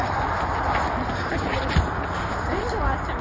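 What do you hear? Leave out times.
Indistinct voices talking at a distance, over a steady low rumble.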